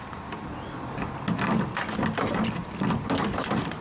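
Keys jangling in a hand, in a few short rattling bursts starting about one and a half seconds in.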